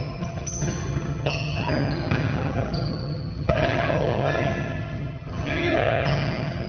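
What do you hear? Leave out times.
Live indoor basketball game: a ball dribbling on a hardwood gym floor, many short high sneaker squeaks, and players' indistinct calls, all echoing in a large gym hall.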